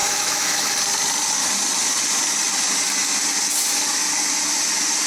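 Homemade 16-inch wooden bandsaw running under power, its electric motor turning the lower wheel through a V-belt and pulley with a steady hum and whir. No bearing noise can be heard: the axles are clamped and the bearings held by opposing retaining washers.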